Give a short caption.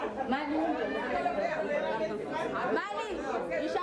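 Speech only: several people talking over one another, with a woman's voice amplified through a microphone among them.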